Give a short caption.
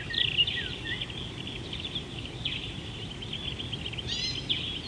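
Several wild birds calling and singing together in a steady high chirping.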